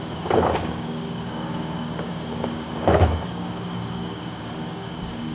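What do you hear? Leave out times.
A steady drone of insects.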